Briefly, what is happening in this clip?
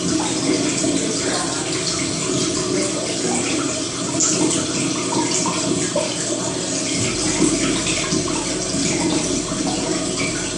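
Steady sound of running, trickling water, with faint scattered ticks.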